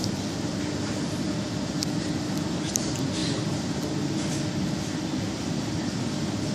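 Steady indoor room noise with a low, even hum and a few faint clicks.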